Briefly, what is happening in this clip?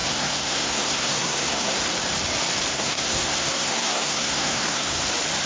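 A steady stream of water pouring from an overhead pipe and splashing onto the shallow, wet floor of a splash pad: a close, constant rushing splash.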